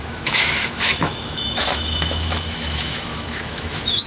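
Close-up eating sounds from a chicken wing: a short crisp bite about half a second in, then a few soft mouth clicks while chewing.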